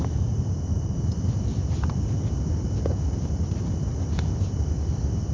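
Crickets and other night insects calling steadily in high, even tones over a low steady rumble. A few light clicks and taps come and go.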